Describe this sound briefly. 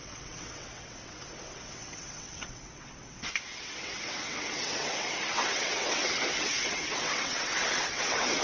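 Self-service car wash pressure-washer lance spraying a mountain bike.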